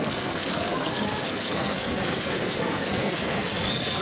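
Heavy ocean surf: a steady rushing hiss of a big wave breaking and spray on the water.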